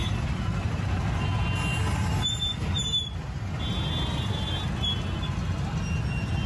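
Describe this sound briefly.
Street traffic heard from a moving open-sided rickshaw: a steady low rumble of road and wind noise.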